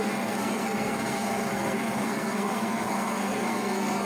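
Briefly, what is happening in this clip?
Hydraulic power unit of a Haulotte HA15 articulated boom lift running with a steady hum while the boom is lowered.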